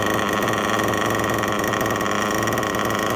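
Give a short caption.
OS Speed nitro engine of a Mugen MBX6R US 1/8-scale buggy idling steadily on its stand.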